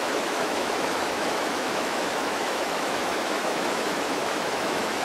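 A small, fast woodland creek rushing over rocks: a steady, even sound of running water.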